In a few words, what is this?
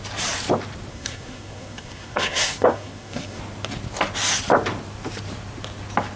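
flashcards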